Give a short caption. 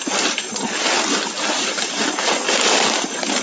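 Leaves, ferns and twigs rustling and crackling irregularly as people push on foot through dense forest undergrowth, with footsteps on the leafy ground.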